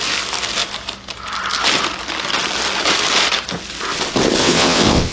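Paper wrapping crinkling and rustling as it is handled, with many small crackles, and louder handling noise near the end.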